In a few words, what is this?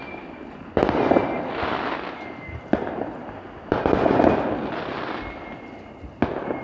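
fireworks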